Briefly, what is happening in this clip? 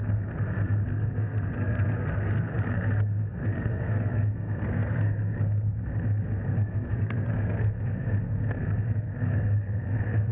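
Steady low rumble of wind and road vibration picked up by a camera mounted on a bicycle being ridden along a road.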